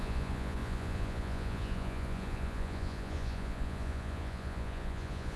中央公園, Xindian District - in the Park
In the park, Bird calls, Traffic SoundEngineering Noise
Zoom H4n+ Rode NT4
New Taipei City, Taiwan, 28 June 2012